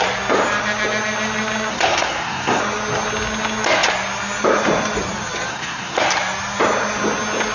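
Nerf Rayven CS-18 flywheel blaster's motors whirring steadily while it fires darts: four shots about two seconds apart, each a sharp double click.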